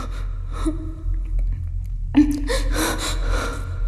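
A woman gasping in fright: a short voiced gasp about a second in, then a longer gasp past two seconds that trails into heavy, shaky breathing.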